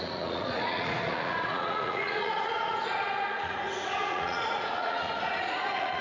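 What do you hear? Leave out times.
A basketball being dribbled on a hardwood-style gym floor, bouncing repeatedly in quick impacts, under indistinct player and crowd voices echoing in a large hall.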